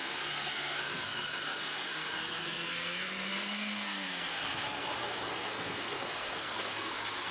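A small hatchback's engine running as the car pushes slowly through street flood water, revving up and back down once about halfway through. A steady rush of water lies under it.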